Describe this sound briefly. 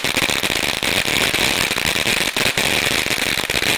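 Brothers 'House on Fire' firework fountain burning.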